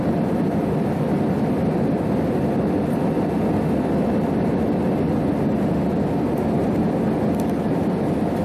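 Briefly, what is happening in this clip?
Steady cabin noise of an Airbus A320-family jet climbing after takeoff: the engines and rushing air heard through the fuselage as an even, low rumble.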